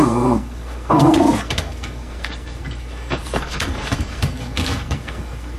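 Small dogs playing: two short vocal bursts, play barks or growls, in the first second and a half, then scattered light clicks of claws scrabbling on a hardwood floor.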